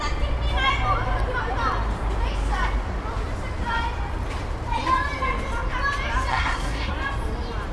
Na Slupi, children play ground
Children playing in the snow at the playground leisure time center opposite to the hospital of Saint Alzbeta.